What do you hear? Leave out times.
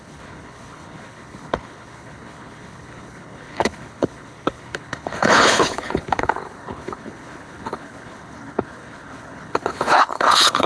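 A few sharp clicks and two bursts of scraping and rustling close to the microphone.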